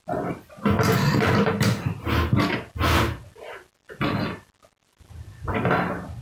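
Plastic K'nex rods and connectors clattering as a built frame is shifted across a wooden tabletop and pieces are handled, in a run of irregular bursts that is loudest between a half and one and a half seconds in.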